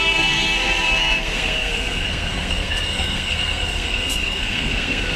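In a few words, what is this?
train horn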